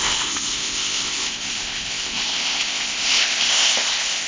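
Spicy fish broth simmering in an iron wok, a steady bubbling hiss, with raw sturgeon slices just added to it.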